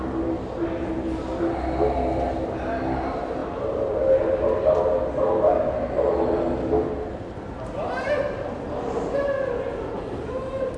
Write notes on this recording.
Didgeridoo player in pedestrian underpass